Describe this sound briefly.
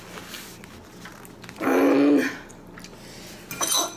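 Metal forks clinking and scraping against a ceramic bowl of noodles: several sharp clinks.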